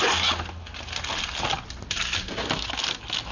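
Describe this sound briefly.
A cardboard Panini Prizm hobby box being opened and its foil-wrapped card packs pulled out by hand: a continuous run of crinkling and rustling with scattered small clicks and taps.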